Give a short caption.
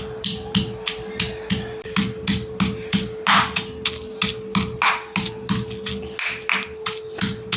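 Stone pestle pounding a spice paste in a granite mortar.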